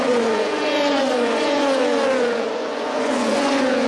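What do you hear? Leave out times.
Race car engines at full race pace, several cars passing one after another with their engine notes falling in pitch.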